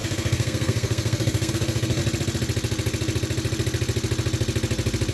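Small quad bike engine idling steadily, an even rapid putter of about a dozen pulses a second.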